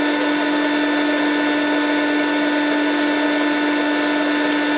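SawStop 1.75 hp table saw running steadily with its blade spinning, no change in pitch or load, so no cut is being made.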